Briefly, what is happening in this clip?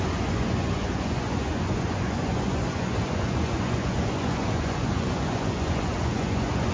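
Huka Falls on the Waikato River: a loud, steady rush of white water pouring through the narrow rock chasm.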